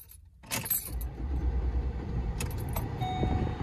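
Keys jangling at the ignition of a Ford Explorer, then the engine starts about half a second in and settles into a steady idle.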